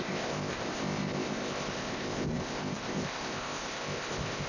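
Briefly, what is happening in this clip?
Heavy rain falling steadily, an even hiss.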